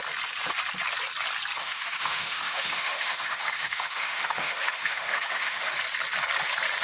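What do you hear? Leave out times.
Tilapia pieces and chopped garlic sizzling in hot cooking oil in a metal pan: a steady, dense hiss. The fish has only just gone into the oil.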